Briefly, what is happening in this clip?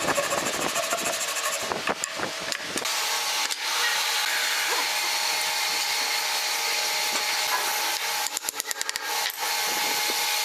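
Table saw motor running with a steady hum and blade whine as a board is fed through.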